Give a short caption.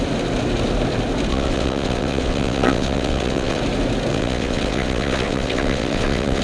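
Steady road and engine noise inside a car cabin while driving on a rain-soaked road, with tyre spray hissing.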